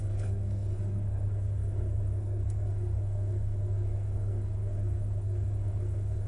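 Electric potter's wheel running with a steady low hum.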